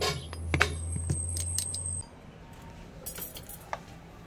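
Light metallic clinks and taps from a Hino truck drive shaft's universal joint (cross and yokes) being handled and turned, several in the first two seconds and a few more near the end. Under them a steady low hum runs and cuts off suddenly about two seconds in.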